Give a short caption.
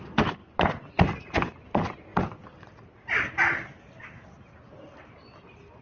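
Wooden pestle pounding soya chunks into a paste in a stone mortar.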